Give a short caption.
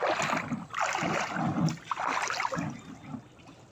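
Shallow river water splashing and trickling as hands scoop it and wash mud off legs, in irregular bursts.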